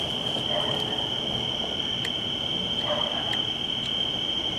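A steady, high-pitched chorus of crickets, with a few faint ticks.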